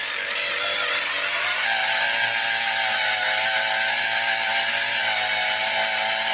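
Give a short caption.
Single-cylinder two-stroke petrol engine of a 2.5 hp hand-held earth auger running steadily under load as its 30 cm bit bores into dry, hard soil.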